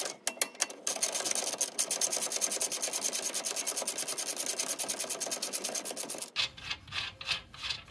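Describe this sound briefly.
Ratchet wrench clicking rapidly and evenly as the nut on a new rear shock's lower mounting bolt is run down.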